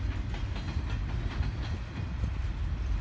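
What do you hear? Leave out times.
Grain hopper wagons of a freight train rolling past at low speed: a steady rumble of steel wheels on the rails, with irregular clicks and clacks from the wheels over the track.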